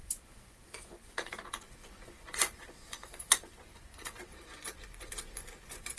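Small metallic clicks and clinks of steel bolts and lock washers being handled and fitted under a bench drill's cast table, scattered and irregular, with a couple of sharper clicks in the middle.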